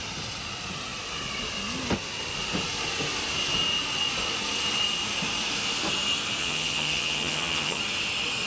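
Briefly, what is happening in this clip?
Urie S15 class 4-6-0 steam locomotive No. 506 running slowly into a station platform. It grows louder as it approaches, with a hiss of steam.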